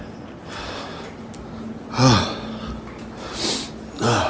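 A man's breathing and wordless vocal noises: a short grunt falling in pitch about two seconds in, a sharp hissing breath, then another short grunt near the end.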